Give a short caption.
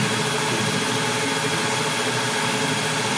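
Metal lathe running steadily at speed, its spindle and large four-jaw chuck turning. It gives an even machine hum with a few steady held tones.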